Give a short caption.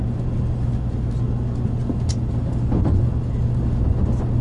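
Inside the cabin of a moving N700A Shinkansen train: a steady low rumble of the running train.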